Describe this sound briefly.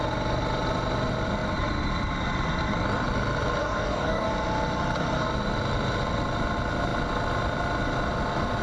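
Motorcycle engine running steadily at low, even revs, its pitch shifting slightly now and then with the throttle.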